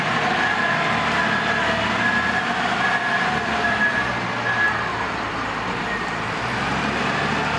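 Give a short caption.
Diesel engine of a XIAJIN XJ976H block-handler wheel loader running under load, its pitch rising and falling as it picks up and carries a large stone block.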